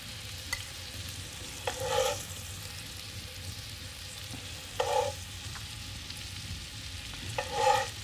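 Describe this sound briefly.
Herring fillets sizzling faintly in a hot frying pan as they are lifted out onto a plate.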